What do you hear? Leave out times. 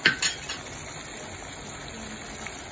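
Taro root and chicken pieces frying in onion-masala gravy in a stainless steel pot: a steady sizzle.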